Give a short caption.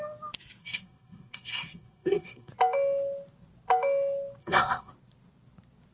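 A cat meowing several times in separate short calls. Two of the calls are flat, steady tones that each begin with a click.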